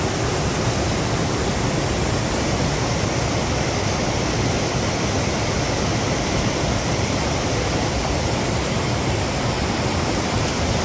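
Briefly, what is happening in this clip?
A mountain creek rushing steadily over rocks and small cascades.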